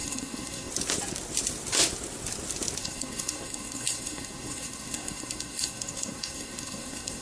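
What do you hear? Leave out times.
Wood campfire crackling: a soft steady hiss broken by scattered sharp pops.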